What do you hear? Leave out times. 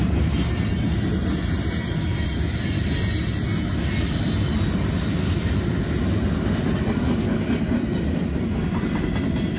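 CSX freight train's boxcars rolling past close by: a steady heavy rumble of wheels on rail, with high-pitched wheel squeal coming and going.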